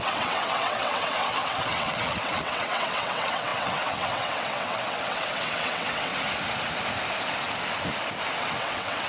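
Mediterranean surf washing and breaking against a rock breakwater: a steady rushing of water.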